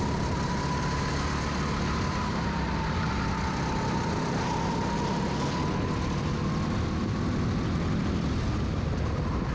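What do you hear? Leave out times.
Go-kart engine heard onboard at racing speed, its pitch rising and falling as the throttle opens on the straights and eases into the corners.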